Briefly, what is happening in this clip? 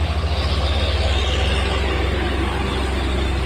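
Diesel engines of heavy trucks labouring up a steep climb under load.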